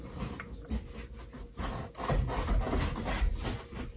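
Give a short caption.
Irregular small metal clicks, taps and rattles as a Spyderco folding knife is reassembled.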